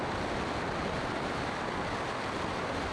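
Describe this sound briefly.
Rushing airflow buffeting the microphone of a camera mounted on a flying aircraft: a steady rush of wind noise with no clear engine tone.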